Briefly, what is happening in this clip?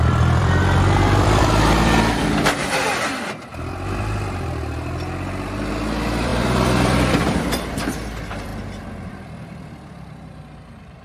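Farmtrac 60 diesel tractor engine running and revving, its pitch repeatedly rising and falling. The sound changes abruptly several times as shots are cut together.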